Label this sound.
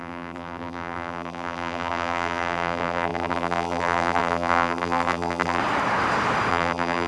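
streetcar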